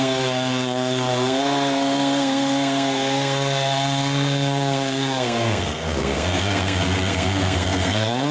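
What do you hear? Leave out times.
Stihl MS880 and MS660 chainsaws at either end of a double-ended chainsaw mill, running flat out as they rip through a large oak log. The engine pitch sags under load and recovers a few times.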